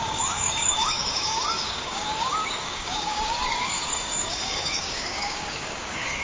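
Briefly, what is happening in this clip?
Wild birds calling with many short rising chirps, over insects.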